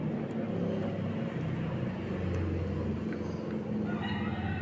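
Steady low hum of a motor vehicle engine running, with no sharp events.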